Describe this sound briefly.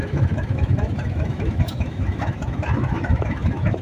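Vintage John Deere two-cylinder tractor engine idling low and steady while the tractor creeps along.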